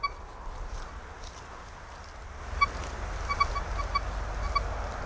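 Golden Mask Coin Killer metal detector with a 9-inch Spider coil giving short, broken beeps: one early, then an irregular run in the second half. It is sweeping a pot of coins buried at 100 cm, at the edge of its depth range, and the signal is fairly uncertain.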